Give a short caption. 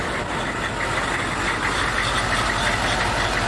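A heavy engine or machine running steadily, with a fast, even mechanical ticking over a loud rushing noise.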